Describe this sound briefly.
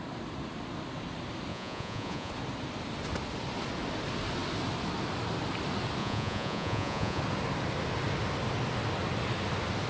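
Rushing water pouring through a small concrete spillway beneath a wooden footbridge.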